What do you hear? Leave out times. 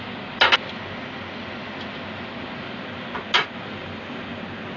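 Utensils clinking and scraping on a ceramic plate as food is plated.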